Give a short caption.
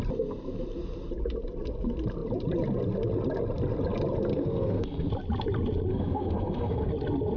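Underwater sound heard through a camera housing: a dense crackling, gurgling water rumble.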